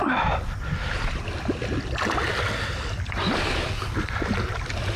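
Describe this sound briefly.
A hooked largemouth bass thrashing and splashing in shallow, weedy water as it is drawn in to the bank.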